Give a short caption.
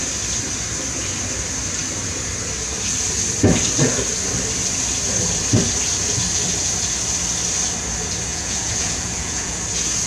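Kitchen faucet running steadily into the sink, with a few short knocks in between.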